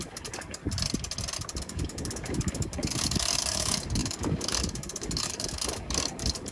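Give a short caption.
Big conventional fishing reel being cranked against a hooked fish, giving a fast run of mechanical clicks.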